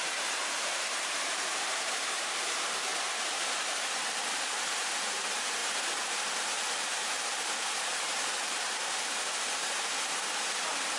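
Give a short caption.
Waterfall dropping through a hole in a rock overhang into a plunge pool: a steady, even rush of falling water.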